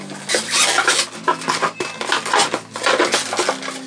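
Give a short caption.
A stiff plastic blister pack with a cardboard backing being forced open by hand without cutting.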